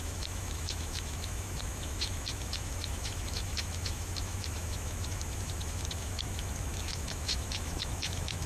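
European hedgehog eating from a dish: a run of sharp, irregular clicks of chewing, a few a second, thickest around seven and a half to eight and a half seconds in.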